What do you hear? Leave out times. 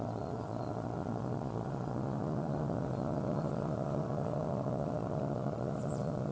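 Diesel train engine running with a steady hum, growing gradually louder as the train approaches. A few faint high chirps come in over it.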